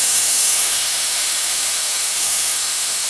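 Pressurized gas hissing out of an A/C system through the service port and gauge manifold. It is being bled down from about 200 to 150 psi, and the hiss eases about half a second in, flares briefly, then eases again as the valve is worked.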